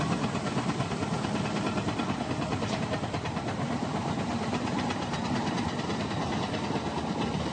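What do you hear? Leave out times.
Heavy diesel engine of a large crawler bulldozer running steadily under load.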